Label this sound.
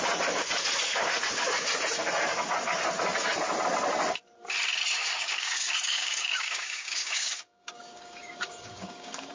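air blowgun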